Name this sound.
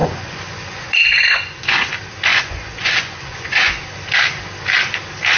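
pepper mill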